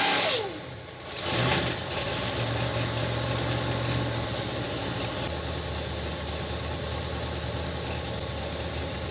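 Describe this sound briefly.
Supercharged 454 cubic-inch Chevy big-block V8 on an engine dyno: it runs at a held speed with a high whine.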